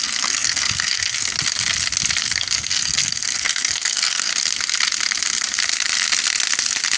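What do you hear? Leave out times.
Large wood bonfire burning with a steady, dense crackling of burning wood.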